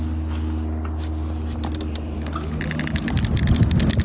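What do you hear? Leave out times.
A low steady hum.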